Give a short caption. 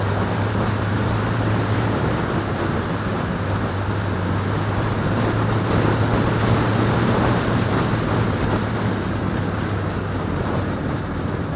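Motorcycle engine running at a steady cruise, heard from the bike itself, under a constant rush of wind and road noise.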